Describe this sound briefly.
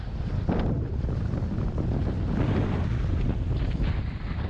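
Wind buffeting the microphone of a camera carried by a downhill skier: a loud, steady low rumble. Through it come repeated hissing scrapes of the skis on spring snow as he turns.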